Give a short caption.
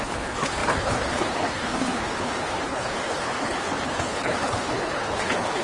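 Mountain bike riding over rough dirt and stony singletrack: steady wind rush on the camera microphone with tyres crackling over gravel and the bike rattling.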